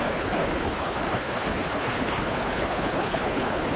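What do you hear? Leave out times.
Rapids of the River Shannon rushing steadily, a continuous noise of fast-flowing water.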